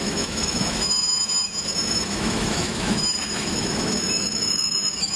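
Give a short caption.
Open-sided railroad passenger car rolling along the track: a steady rumble with a high, steady wheel squeal above it.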